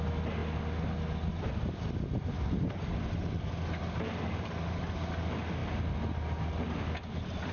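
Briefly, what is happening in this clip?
Diesel engines of a Komatsu PC200 hydraulic excavator and a SANY rotary drilling rig running steadily, a deep continuous drone with a few brief knocks.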